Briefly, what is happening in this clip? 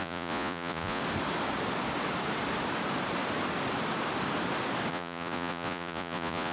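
Water tumbling down a broad, low rocky cascade into a pool: a steady, even rushing that does not change.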